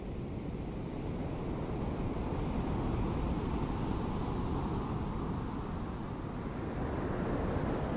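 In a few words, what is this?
ocean waves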